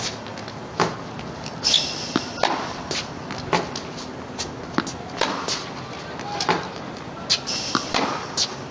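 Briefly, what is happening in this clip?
Tennis balls being hit with a racket and bouncing on a hard court.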